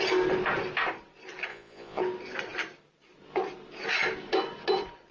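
Steel spatula scraping and stirring dry coriander powder around an iron kadai while it dry-roasts: a scattered series of faint, short scrapes and light clinks.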